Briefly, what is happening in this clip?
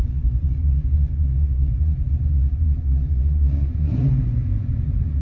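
1970 Ford Mustang Boss 302's 302-cubic-inch V8 idling steadily, heard from inside the cabin.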